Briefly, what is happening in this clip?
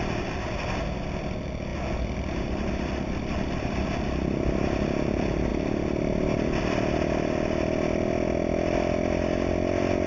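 Honda Dax mopeds' small four-stroke single-cylinder engines running under way.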